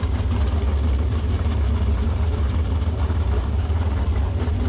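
The 468 cubic inch big-block Chevy V8 in a V-drive Sanger hot boat, running steadily with a deep, even rumble.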